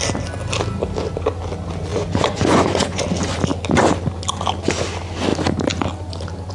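Close-up crunchy chewing and biting of fried food, irregular crunches that come loudest in clusters about two and a half and four seconds in.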